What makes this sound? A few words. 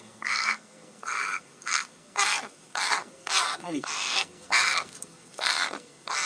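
crow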